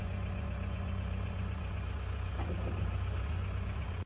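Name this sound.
diesel engine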